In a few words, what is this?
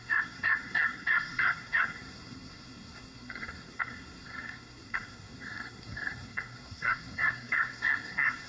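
turkey call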